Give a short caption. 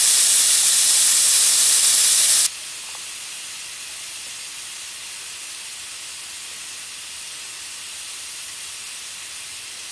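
Backyard snow gun hissing steadily as its nozzle sprays a plume of mist to make snow.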